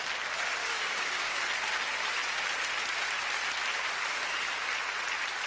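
Audience applauding: many hands clapping at once at a steady level.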